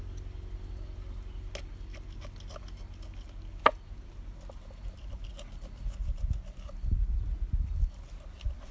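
A kitchen knife scraping and slitting a snakehead fish on a wooden chopping board: small scrapes and clicks, one sharp click about halfway through, and dull knocks in the second half. A faint low hum lies under the first half.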